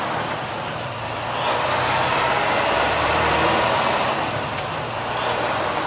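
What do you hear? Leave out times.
Semi truck driving on a wet road, heard inside the cab.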